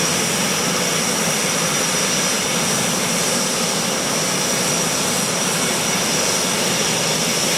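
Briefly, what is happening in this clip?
Jet engine running steadily on the ground: a high, even turbine whine over a constant rush.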